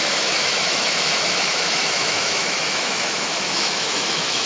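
A small river running steadily over a shallow rocky riffle: an even, unbroken rush of water.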